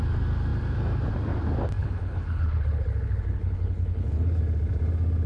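Can-Am Outlander 1000 ATV's V-twin engine running under way, a steady low drone. There is a single sharp knock about one and a half seconds in, and the engine note shifts a little about four seconds in.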